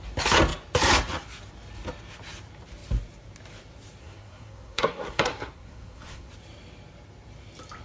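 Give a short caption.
Flour and water being mixed into bread dough in a bowl.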